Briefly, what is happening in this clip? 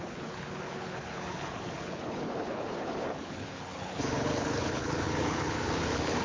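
Paramotor engine and propeller running steadily in flight, its pitch drifting up and down with the throttle.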